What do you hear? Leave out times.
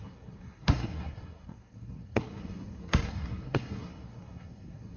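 Aerial fireworks display.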